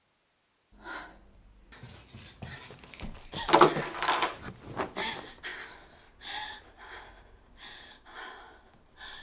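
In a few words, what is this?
gasping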